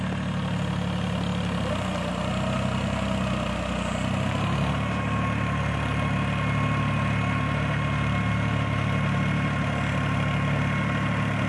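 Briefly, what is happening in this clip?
Tractor engine running steadily while working a flooded paddy field, growing gradually a little louder.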